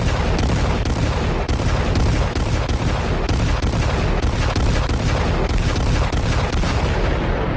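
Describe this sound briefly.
A house blowing up after gasoline is lit.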